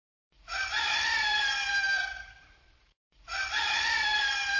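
Rooster crowing cock-a-doodle-doo twice in a row. The two crows are almost identical, each about two and a half seconds long and trailing off at the end, like the same recorded crow played twice.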